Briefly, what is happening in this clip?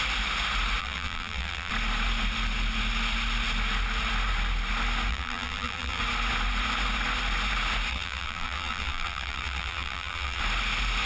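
Onboard sound of a radio-controlled Cessna 185 floatplane model in flight: its electric motor and propeller run steadily under a constant rush of air. The motor's pitch drops and rises a few times as the throttle changes.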